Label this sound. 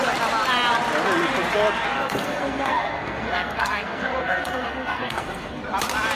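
badminton racket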